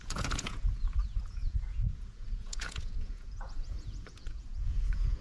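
A hooked largemouth bass splashing and thrashing at the surface as it is lifted from the water, with two loud splashes about half a second and two and a half seconds in. Faint bird chirps throughout.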